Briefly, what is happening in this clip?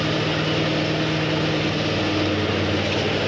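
An engine running steadily, with a low drone over a constant hiss.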